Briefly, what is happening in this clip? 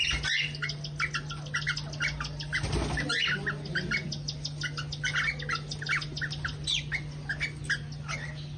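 Cockatiels in an aviary: a handful of loud calls stand out over a constant twitter of short chirps.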